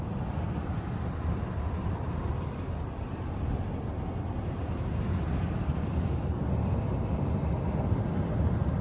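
Steady road and engine noise heard from inside a moving car's cabin, a low even noise of tyres and engine that comes in suddenly just after the start.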